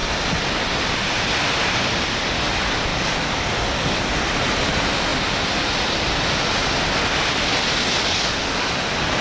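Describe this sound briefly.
Rough winter sea at high tide, waves surging and breaking against a concrete sea wall in a continuous rush of water that swells louder a few times as waves break. Wind noise on the microphone runs under it, with a few brief thumps.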